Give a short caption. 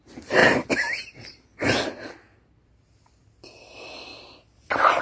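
Dog huffing and snorting in several short breathy bursts.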